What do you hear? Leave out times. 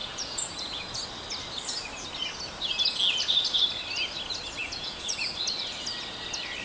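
Several songbirds singing.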